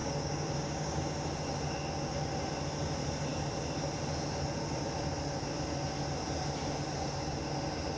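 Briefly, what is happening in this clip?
Hamburg S-Bahn class 472 electric multiple unit heard from inside the passenger car, running with a steady rumble and the whine of its traction motors.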